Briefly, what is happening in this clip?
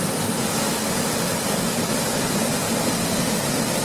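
A 6 m waterfall pouring over rock into its plunge pool: a loud, steady rush of falling water.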